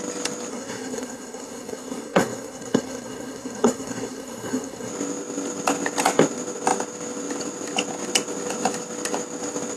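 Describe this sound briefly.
Irregular light clicks and taps of plastic and metal as a Canon EOS 650D DSLR body and its flip-out LCD screen are handled and worked with a precision screwdriver, over a faint steady hum.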